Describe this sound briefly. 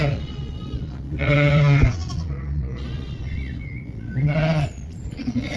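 Zwartbles ewes and lambs bleating, about a dozen separate wavering calls.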